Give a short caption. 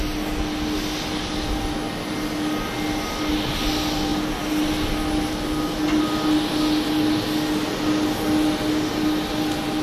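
Steady aircraft engine noise across an airport apron.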